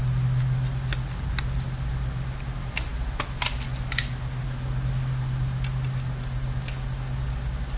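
Light, irregular clicks and ticks of a small screwdriver on a laptop's tiny motherboard screws and metal chassis as the screws are backed out, over a steady low hum.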